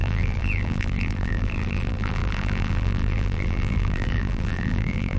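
A bird singing in short high chirps and warbles over a steady low rumble, with a few light taps of footsteps.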